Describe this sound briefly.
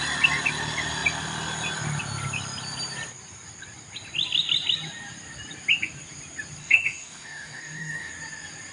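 A motor scooter going past.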